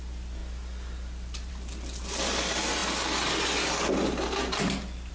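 Utility knife drawn along a straightedge, slicing through a self-adhesive carpet tile: one steady scraping stroke of about two seconds, starting a little over two seconds in, followed by a few light clicks.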